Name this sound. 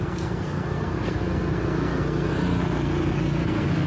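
vehicle engine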